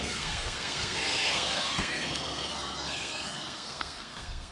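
Smoke bomb hissing steadily as it burns and pours out smoke, dying down near the end.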